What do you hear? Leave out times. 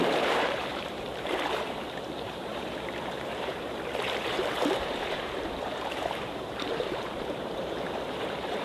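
Small sea waves lapping onto a pebble beach.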